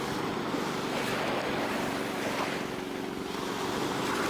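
Small waves washing and breaking against a rocky shore, with the steady hum of a boat engine out on the water.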